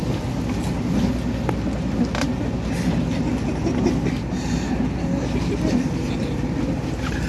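Passenger train running: the steady low rumble of the wheels and carriage, heard inside a sleeper car, with a few brief clicks about two to three seconds in.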